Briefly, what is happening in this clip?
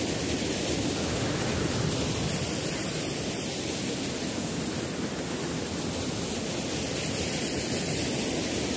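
Steady, even rush of falling water from a waterfall.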